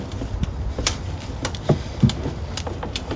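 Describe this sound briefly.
Scattered clicks and taps of a hand screwdriver and plastic parts as T25 screws are driven back into a mud flap and fender liner, over a low steady rumble.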